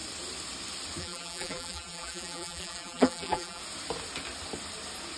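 Sliced onions frying in oil in an aluminium pot, a steady sizzle. Two sharp metal knocks a little over two and a half seconds in, with a few lighter taps after.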